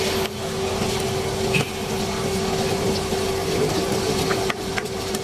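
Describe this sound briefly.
Pork ribs simmering in sauce in a wok: a steady hiss of cooking under a steady hum, with a few knocks of a spatula against the pan.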